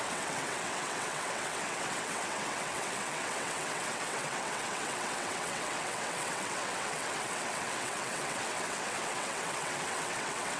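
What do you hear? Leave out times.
Steady rushing of a mountain stream, an even noise with no breaks.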